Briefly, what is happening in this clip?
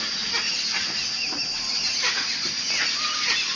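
Jungle ambience: a steady high-pitched insect drone with many short bird calls and chirps scattered throughout.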